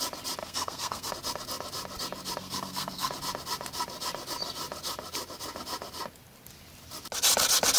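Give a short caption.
A peeled potato being grated on a metal hand grater in fast, steady rasping strokes.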